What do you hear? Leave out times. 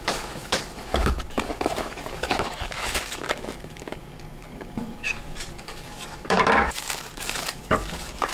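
Kitchen handling sounds: plastic wrappers rustling as pastries are unwrapped, items clattering on the counter, and liquid poured.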